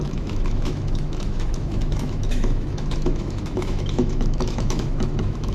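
Metal bar spoon stirring ice in a disposable plastic cup: a quick, uneven run of clicks and rattles as the ice knocks against the spoon and the cup, dying away near the end. The stirring mixes the blackcurrant syrup up from the bottom through the drink.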